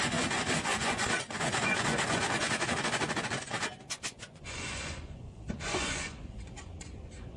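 Western handsaw cutting across a wooden board to saw a rabbet, in quick rasping strokes that stop about four seconds in; after that only a few faint short sounds.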